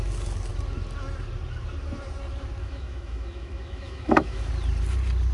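Honeybees buzzing steadily around an open wooden hive, with a single sharp knock of the metal hive tool against the frames about four seconds in.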